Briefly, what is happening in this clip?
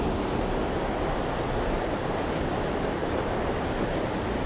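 Steady rush of a fast-flowing mountain river.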